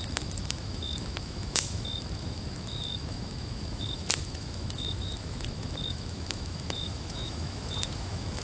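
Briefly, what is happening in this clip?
Campfire burning with a low steady rumble and scattered sharp crackles and pops of the logs.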